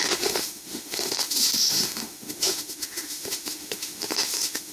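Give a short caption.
Dry slate pencil chips being bitten and chewed.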